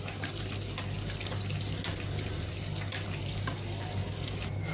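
Kachori deep-frying in hot oil in a wok: a low sizzle with scattered pops and crackles as hot oil is spooned over it.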